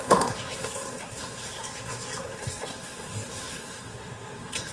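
White vinegar pouring from a bottle into a large pot of braised pork trotters, a steady trickle splashing into the broth.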